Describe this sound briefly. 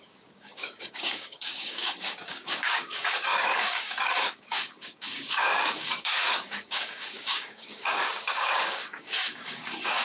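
Hand plastering tools scraping and rubbing over a wet sand-and-cement mortar floor bed as it is levelled and smoothed: many irregular rasping strokes in quick succession.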